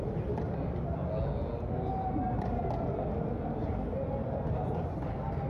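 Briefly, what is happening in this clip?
Scattered sharp clacks of blitz chess play, with pieces set down on boards and the buttons of mechanical chess clocks pressed, about eight in all at irregular intervals. Under them runs a low murmur of voices.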